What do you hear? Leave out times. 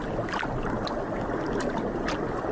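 Steady muffled underwater water ambience, a low gurgling hiss, with scattered short clicks.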